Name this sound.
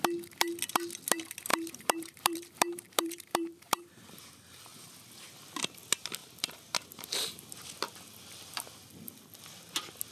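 bottle pouring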